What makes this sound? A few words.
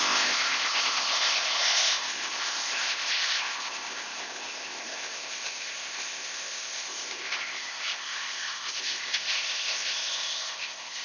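pressure washer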